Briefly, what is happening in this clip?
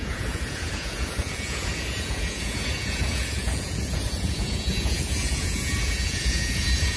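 A freight train's cars rolling past.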